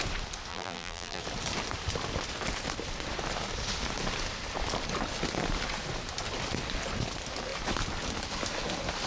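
Leaves and branches rustling and scraping against the camera and clothing as hikers push through dense aspen and brush, a steady crackling full of small snaps and footfalls; it cuts off suddenly near the end.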